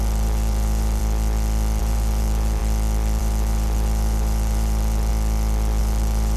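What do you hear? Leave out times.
A steady low hum with a buzz over it, unchanging in pitch and level throughout.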